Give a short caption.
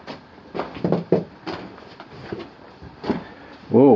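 Footsteps on the loose rock and gravel floor of a mine tunnel.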